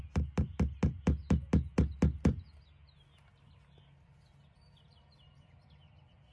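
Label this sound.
knocking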